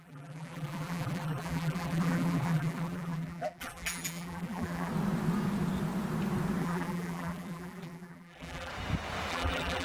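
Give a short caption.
Street sound with motor vehicle engines running, split into several short segments that cut abruptly from one to the next.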